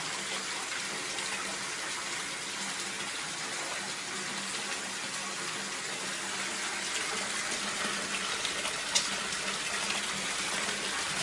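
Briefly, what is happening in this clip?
Water running steadily from a tap into a partly filled bathtub.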